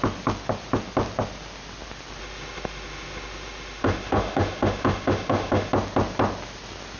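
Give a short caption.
Knocking on a door.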